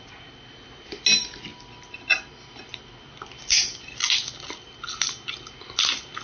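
Crunching and chewing of Ogamja potato-stick snacks under melted microwaved cheese: a handful of short, sharp, irregular crunches, the sharpest about three and a half seconds in.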